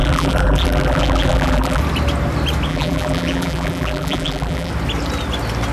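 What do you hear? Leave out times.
Muscovy ducklings peeping as they swim in a tub of water, short high chirps scattered throughout.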